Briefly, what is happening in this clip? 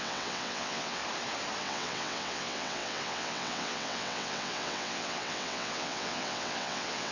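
Small forest waterfall and rocky stream cascading over boulders: a steady, even rush of falling and splashing water.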